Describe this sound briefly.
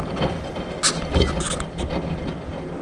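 Front-loading washing machine in its wash phase: the drum turning and tumbling laundry through soapy water, with sloshing and small irregular knocks over a steady low hum.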